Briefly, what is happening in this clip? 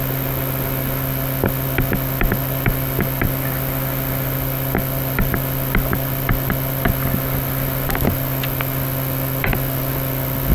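Steady electrical mains hum with scattered sharp computer-mouse clicks, which come in small clusters.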